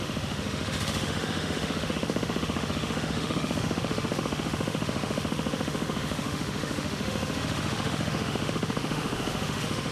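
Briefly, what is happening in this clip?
Single-cylinder diesel engine of a two-wheel walking tractor chugging steadily as it pulls a loaded trailer over a rough dirt track.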